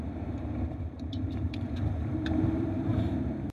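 Inside the cabin of a Porsche 964 Carrera 4 on the move: the air-cooled flat-six engine running with road rumble, a few light ticks, and a sharp click near the end.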